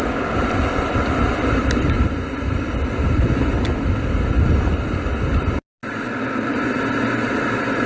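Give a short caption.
Steady hum of a running vehicle's engine and road noise.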